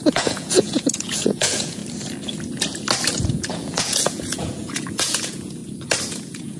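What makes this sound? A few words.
wood chopping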